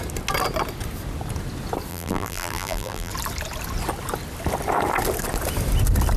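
River water splashing and sloshing as a landing net is dipped and a small zander is scooped out, with gusts of wind on the microphone.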